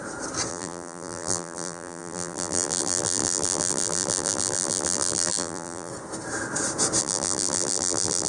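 Sanding block rubbing back and forth on the edge of a balsa wood fin, tapering it toward a knife edge. After a quieter start come two runs of quick, even strokes, about seven a second, with a short pause between.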